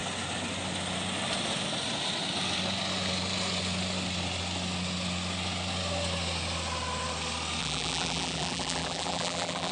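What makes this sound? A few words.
combine harvester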